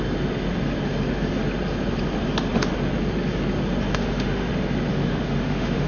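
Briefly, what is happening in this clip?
Steady background hum and hiss, with a few faint light taps as trading cards are set down on a playmat.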